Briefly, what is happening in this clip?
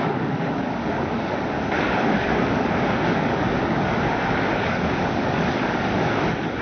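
Mount Yasur's active crater erupting: a continuous rushing rumble of its vents degassing and throwing out glowing lava.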